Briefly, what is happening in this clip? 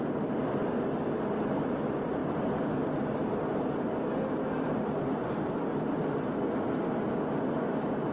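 Steady, loud rush and rumble of a jet airliner's engines and airflow, heard from inside the passenger cabin.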